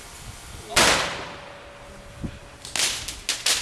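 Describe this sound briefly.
Firecrackers going off.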